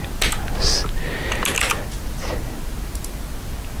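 A few separate keystrokes on a computer keyboard, irregularly spaced, as an instruction is typed in.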